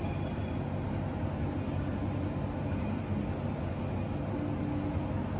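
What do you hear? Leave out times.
A steady low rumble with a faint constant hum, unchanging throughout, with no distinct events.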